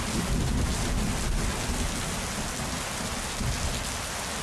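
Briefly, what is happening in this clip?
Rain falling steadily on the broad leaves of breadfruit trees.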